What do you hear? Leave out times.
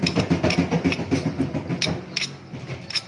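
Metal spoon and stone pestle scraping ground spice paste across a flat stone mortar (cobek), gathering it into a pile.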